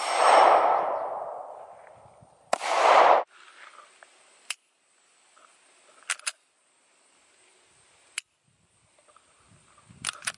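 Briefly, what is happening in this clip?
A pistol slide is racked with a couple of clicks.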